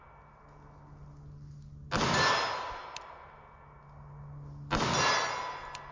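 Two pistol shots, about three seconds apart, from a ported 9mm CZ Shadow 2 Compact fired slowly from a rest. Each shot is a sharp crack with a ringing tail lasting about a second, and a faint click follows about a second after each.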